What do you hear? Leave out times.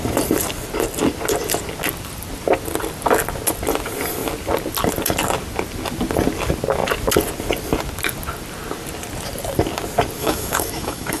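Close-miked biting and chewing of crunchy fried chicken wings coated in sauce: repeated sharp crunches scattered between stretches of chewing.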